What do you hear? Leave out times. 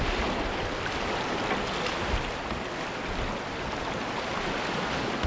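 Rushing whitewater of a river in spate, a steady roar of churning water with wind on the microphone.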